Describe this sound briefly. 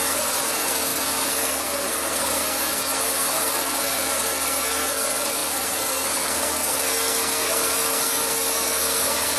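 LUF 60 mist-blowing machine running.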